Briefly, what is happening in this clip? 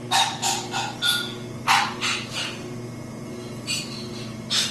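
Electric pottery wheel motor humming steadily as it spins. During a pull.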